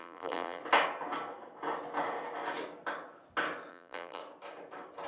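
A metal tool hook and its screw clicking and scraping against the steel leg of an electric grill as they are fastened by hand: an irregular run of short clicks and rattles, with sharp knocks about a second in and about three and a half seconds in.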